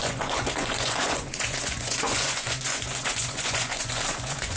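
A small cardboard blind box being opened by hand, then the foil bag from inside it crinkling as it is handled and pulled open.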